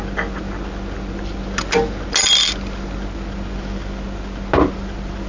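Small metallic clicks and clinks of a steel snap ring being worked out of a Ford AOD forward clutch drum held down by a spring compressor. About two seconds in there is a short ringing metallic scrape, and near the end a dull knock.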